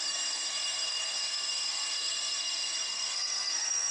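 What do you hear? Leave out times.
Handheld electric paint spray gun running steadily with a high-pitched motor whine, spraying a first coat of red oxide primer thinned with petrol.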